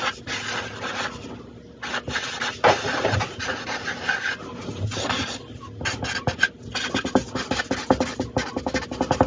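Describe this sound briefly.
A Sharpie felt-tip marker scratching across paper in many short strokes as letters and a drawing are made.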